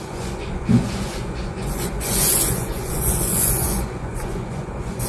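Paper rustling and rubbing as a hand handles paper cutouts on a paper sheet, loudest in a stretch in the middle, with a soft thump about half a second in.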